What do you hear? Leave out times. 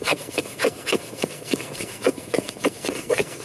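Small axe blade shaving curls off a white pine stick.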